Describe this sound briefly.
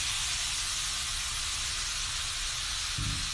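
Vinegar fizzing on baking soda packed into a clogged shower drain.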